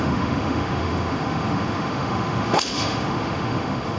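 Golf club striking a ball off the tee: a single sharp crack of the clubhead on the ball near the end, over steady low background noise.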